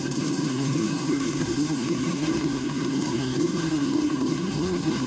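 A home-built foundry furnace's burner running at full fire, a steady hiss over a low hum, as the furnace heats up to melt brass.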